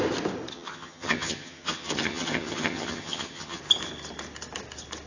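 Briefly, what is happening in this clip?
Irwin one-handed bar clamp being pumped tight, its trigger mechanism clicking in a fast run that thins out later.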